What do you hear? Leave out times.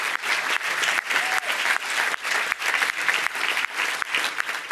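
Audience applause.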